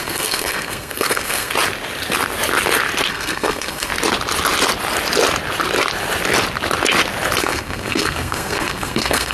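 Footsteps crunching on a beach of shingle and broken shells, a steady walking pace of about two steps a second.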